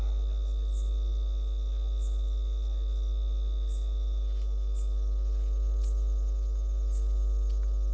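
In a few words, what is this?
hum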